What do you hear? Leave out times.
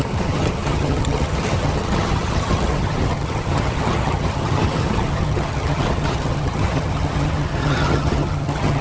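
Steady wind rush buffeting the microphone of a moving Bajaj Pulsar NS200 motorcycle, with the bike's single-cylinder engine running under it.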